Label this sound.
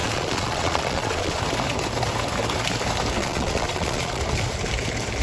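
water splashing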